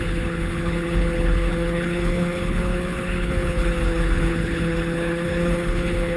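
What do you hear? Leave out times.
Snowmobile engine running steadily at trail-cruising speed, its pitch wavering only slightly with small throttle changes, over a steady rushing noise.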